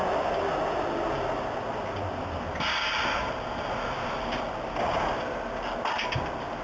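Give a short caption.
Hamburg U-Bahn DT3-E train's motor whine falling in pitch as it brakes to a stop at the platform.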